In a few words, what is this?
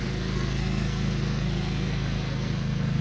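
lawn tractor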